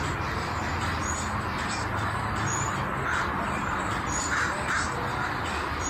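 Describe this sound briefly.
A bird calling a few short times over a low steady background hum.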